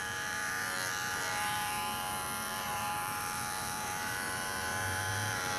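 Electric pet grooming clippers running with a steady buzzing hum while trimming a Shih Tzu puppy's coat.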